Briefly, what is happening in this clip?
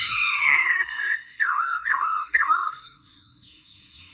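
Black-throated laughingthrush (poksay hongkong) singing in varied phrases.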